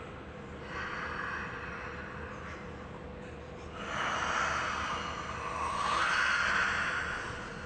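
A woman breathing heavily: a few long, noisy breaths that swell and fade, the loudest near the end, over a faint steady hum.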